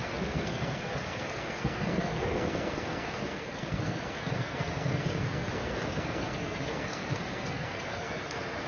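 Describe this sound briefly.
Heavy rain pouring down with a dense, steady hiss.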